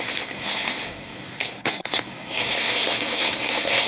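Paper food wrapping crinkling as it is handled, with a few sharp clicks a little after halfway.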